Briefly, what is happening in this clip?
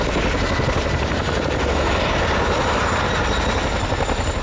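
An RAF Chinook tandem-rotor helicopter flying low and close, with the rapid chopping beat of blade slap from its two rotors over the steady whine of its twin turboshaft engines.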